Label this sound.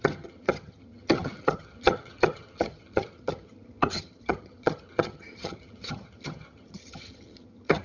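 knife chopping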